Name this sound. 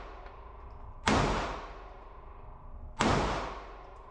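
pistol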